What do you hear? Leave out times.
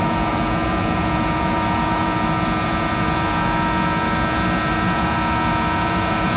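Monarch 10EE metal lathe running with its chuck spinning: a steady machine hum and whine made of several fixed tones over a low rumble.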